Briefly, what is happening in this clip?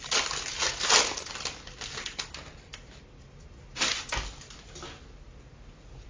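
Foil wrapper of a Panini Prizm trading-card pack crinkling and tearing as it is ripped open by hand.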